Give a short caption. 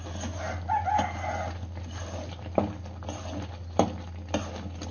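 Steel ladle stirring and scraping thick, simmering milk cream in a stainless steel pan.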